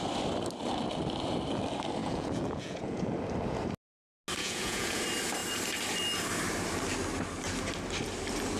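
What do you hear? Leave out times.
Skateboard wheels rolling over rough pavement with a busy rattle of small clicks.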